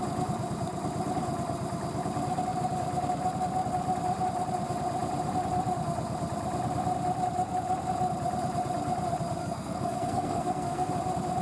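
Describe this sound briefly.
Train's diesel engine idling steadily: a constant mid-pitched tone over a fast, even throb.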